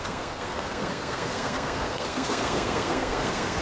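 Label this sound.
waves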